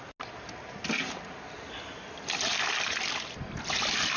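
Water splashing in two bursts of about a second each, after a short sharp knock about a second in.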